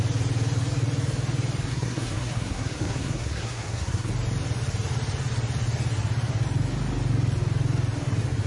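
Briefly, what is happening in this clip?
A motor vehicle's engine running steadily, with a constant rushing noise over it, recorded from the vehicle as it moves along a flooded street.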